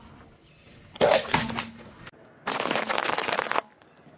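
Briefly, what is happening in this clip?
A car tyre rolling over and crushing a run of objects, among them bell peppers, a plastic yogurt cup and jelly blocks: about a dozen separate bursts of cracking and crunching, each starting and stopping abruptly.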